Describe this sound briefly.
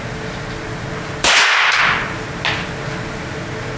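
Pistol shots at an indoor shooting range: three sharp reports echoing off the walls.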